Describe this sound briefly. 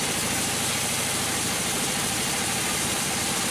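Sawmill bandsaw running steadily, its band blade ripping lengthwise through a gmelina log. A low, rhythmic throb sits under the dense cutting noise.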